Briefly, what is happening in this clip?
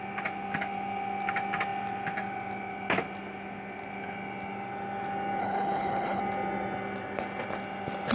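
Running IBM PS/2 P70 portable computer giving off a steady electrical hum, with a few sharp clicks and fainter ticks scattered through.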